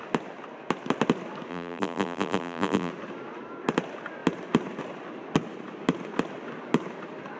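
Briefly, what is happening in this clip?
Aerial fireworks display.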